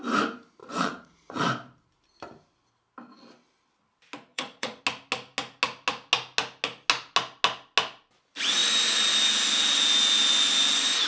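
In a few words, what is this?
rasp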